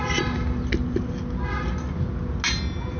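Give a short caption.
Steel serving spoon clinking against an aluminium pot and steel plates as rice is dished out: a handful of sharp metallic clinks.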